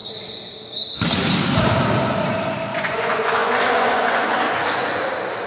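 A volleyball being struck and bouncing on a gym floor, with players' voices. The sound gets loud suddenly about a second in and stays busy before easing near the end.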